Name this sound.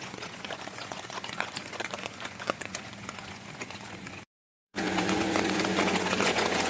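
rain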